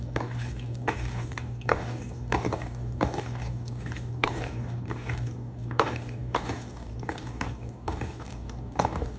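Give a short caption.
A bare hand squishing and turning raw chicken pieces in a thick yogurt marinade in a plastic bowl.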